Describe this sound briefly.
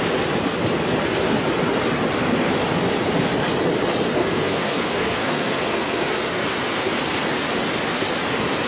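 Passenger train running steadily across a rail bridge: a continuous rumble and rush of wheels on the rails, heard from an open door at the side of the coach.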